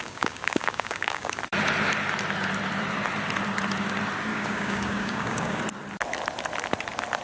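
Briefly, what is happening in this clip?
Freezing rain falling on ice-glazed ground and vegetation: a dense, continuous ticking of many small drops.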